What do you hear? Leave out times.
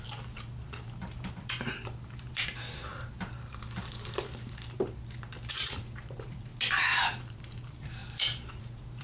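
Mouth sounds of biting into, sucking on and chewing raw lime wedges: scattered wet smacks and clicks.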